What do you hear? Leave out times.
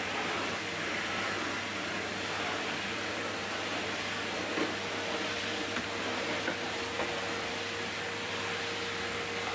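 Numatic Henry Turbo cylinder vacuum cleaner running steadily as its floor tool is pushed over carpet.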